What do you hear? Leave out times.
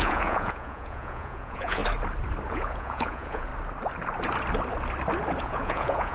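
Water splashing and lapping around a sea kayak as it is paddled, with irregular paddle splashes throughout.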